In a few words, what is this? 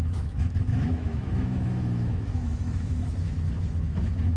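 truck engine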